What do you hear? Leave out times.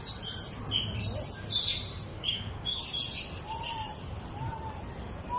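Small birds chirping and twittering in quick, high-pitched bursts.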